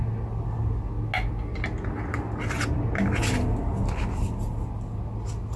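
Metal-rimmed lid set on a small glass jar of glitter glaze and screwed shut: a sharp click, then a run of small clicks and scrapes over the next few seconds, over a faint steady hum.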